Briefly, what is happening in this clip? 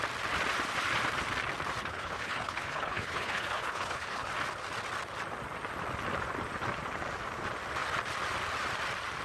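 Wind rushing over the microphone and road noise while riding a motorcycle at speed: a steady loud hiss that swells and eases a little, with no engine note standing out.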